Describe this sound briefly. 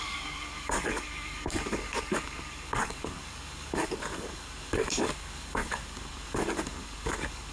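Base of a small glass tumbler grinding and pressing tablets into powder on a hard book cover. It makes irregular clicks and short gritty scrapes of glass against the pills and the surface.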